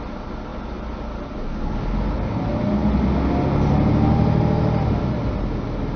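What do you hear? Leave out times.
Mercedes-Benz Citaro G articulated bus's diesel engine heard from inside the bus.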